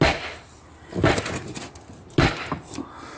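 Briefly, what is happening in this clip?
Rock being struck.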